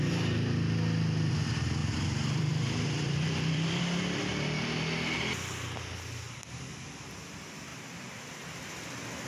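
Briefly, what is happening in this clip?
A motor vehicle engine running with a steady low hum.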